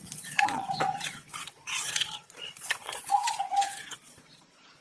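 Crunching and cracking of green sugarcane being chewed and its rind picked apart by hand. A bird gives a short, even call twice, the calls about two and a half seconds apart.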